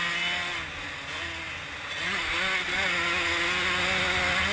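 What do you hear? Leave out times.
Motocross bike engine heard on board, revving hard and falling off again over and over as the rider accelerates and shuts off around the track.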